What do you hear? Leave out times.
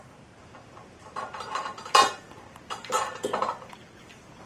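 A small terrier eating from a stainless steel bowl.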